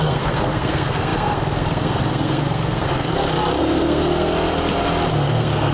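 Suzuki Raider 150R's single-cylinder four-stroke engine running steadily while riding in traffic, heard from the rider's helmet. A higher pitched engine note rises gently in the middle.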